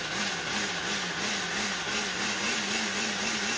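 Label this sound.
blender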